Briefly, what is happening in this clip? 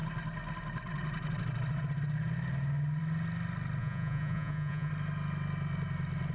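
Motorcycle engine running under way.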